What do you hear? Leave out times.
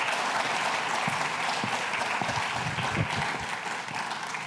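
Audience applauding, dense and steady.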